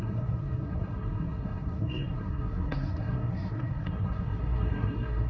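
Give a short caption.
Steady engine and road rumble heard inside a moving Maruti Suzuki Swift's cabin.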